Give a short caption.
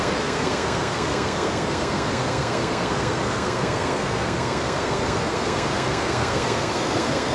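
Steady rush of falling water from a mountain waterfall.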